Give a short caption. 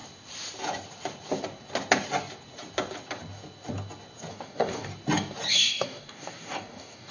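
Plastic wiring connectors and loose door wiring being handled and plugged in.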